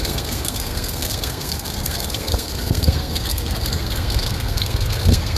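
Light rain pattering, with a steady low rumble of wind on the microphone and two soft thumps, about three and five seconds in.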